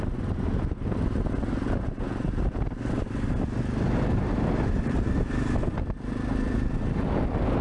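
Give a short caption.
Yamaha Ténéré 600's single-cylinder engine running at a steady cruising speed, with wind and road rumble.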